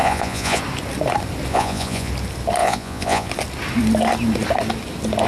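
Czechoslovakian wolfdog gnawing a bone, with about a dozen irregular sharp crunches and cracks as its teeth work the bone. A faint steady hum comes in about three and a half seconds in.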